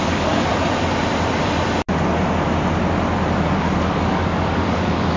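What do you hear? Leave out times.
Steady rushing noise of a car ferry under way, heard from its open stern deck: the ship's engine rumble mixed with the wash of its wake.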